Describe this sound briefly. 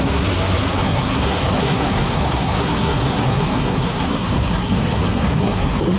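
Cadillac engine running at low road speed, with steady tyre and wind noise, heard from inside the cabin.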